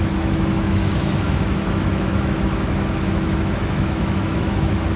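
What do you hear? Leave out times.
Adtranz–Siemens A1 metro train's GTO-VVVF traction inverter and induction motors humming at low speed: a steady whine over a low rumble.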